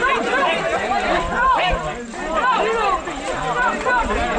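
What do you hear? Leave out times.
Several people's voices talking over one another, an overlapping chatter of onlookers with no single clear speaker.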